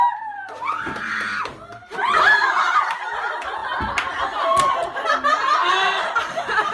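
A short cry of voices at the start, then from about two seconds in a group of young women laughing and shrieking together.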